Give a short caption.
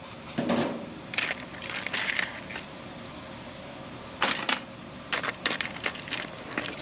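Metal tongs clacking against a metal pan and an aluminium steamer pot as crabs are lifted in one at a time: irregular sharp clicks and knocks.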